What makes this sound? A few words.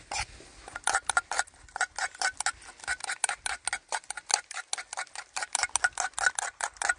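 utensil clinking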